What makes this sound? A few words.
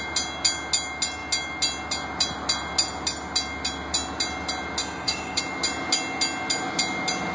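crossing bell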